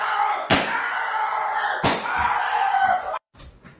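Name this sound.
slaps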